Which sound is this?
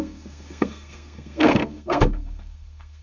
Sound effects > Animals
Cat-flap 6
Subject : A cat flap. it's in between two other doors/cat flaps the cats need to go though. Date YMD : 2025 September 04 In the early morning a bit after 1am. Location : Gergueil 21410 Bourgogne-Franche-Comté Côte-d'Or France. Hardware : DJI Mic 3 TX. Onboard recorder "Original" / raw mode. Weather : Processing : Trimmed and normalised in Audacity.
Gergueil, Cote-dor, cat-flap, pet-door, 21410, France, cat, DJI, door, MIC-3, omni, flap, single-mic, Dji-mic3